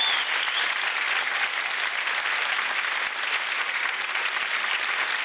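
Audience applauding: a full, steady round of clapping from a large crowd.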